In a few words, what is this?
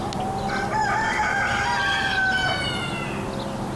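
rooster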